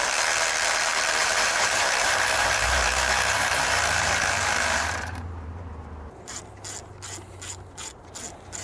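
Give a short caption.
Ratchet wrench driving a bolt while the power steering pump is refitted.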